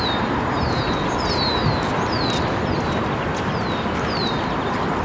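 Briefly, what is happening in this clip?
Birds chirping over and over, short falling chirps scattered throughout, above a steady background rumble.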